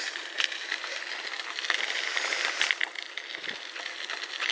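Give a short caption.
Bicycle ridden over a loose gravel track.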